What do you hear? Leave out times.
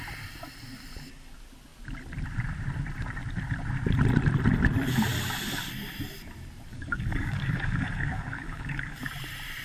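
Muffled underwater water noise.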